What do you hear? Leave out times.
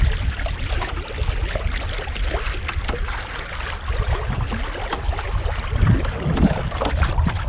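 Water rushing and splashing along the hull of a small wooden sailing kayak moving under sail in a light breeze, with wind rumbling on the microphone.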